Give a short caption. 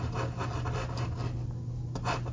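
Erasable FriXion gel pen writing on a small paper sticky note.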